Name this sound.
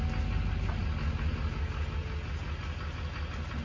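truck engine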